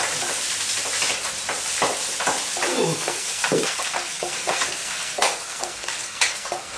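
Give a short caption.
Metal spatula scraping and stirring in a wok of frying egg, with a steady sizzle under irregular scrapes of the spatula on the pan.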